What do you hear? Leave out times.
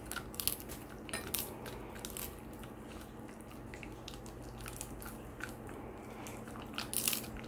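A Shiba Inu chewing a large bone-shaped chew treat with its back teeth.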